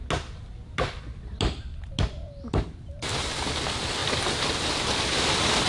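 A blade chopping into a green bamboo stem at its base: five sharp, evenly spaced strokes about 0.6 seconds apart. Then, from about halfway, a loud steady rustling of bamboo leaves as a stem falls through the foliage.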